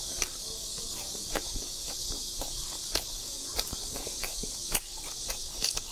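Close-up mouth sounds of crunchy chewing on a sesame-coated fried pastry: irregular crisp crunches and clicks, several a second, over a steady hiss.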